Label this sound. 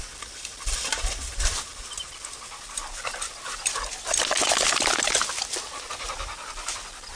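dog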